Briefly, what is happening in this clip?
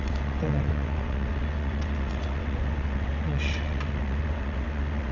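Steady low hum and hiss from the recording setup, with a handful of short, sharp computer mouse clicks scattered through it.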